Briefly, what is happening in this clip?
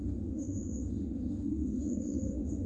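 Woodland birdsong.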